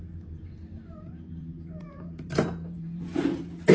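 Two short, faint cat meows about one and two seconds in, followed by three short noisy bursts, the last and loudest right at the end.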